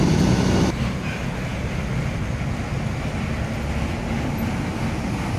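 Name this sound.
bus engine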